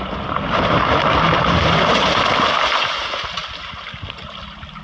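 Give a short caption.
Pickup truck backing through a shallow creek: the engine runs steadily under load, its revs rising a few times in the later part.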